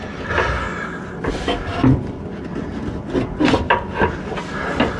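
Exhaust pipe rubbing and scraping against its rubber hanger and the underbody, with a few light knocks, as it is worked free for removal.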